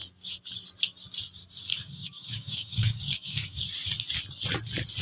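Damp cloth rubbed back and forth over a tile-patterned kitchen counter surface, in quick repeated wiping strokes.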